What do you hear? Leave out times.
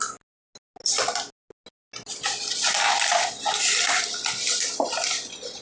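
A few short crisp crunches.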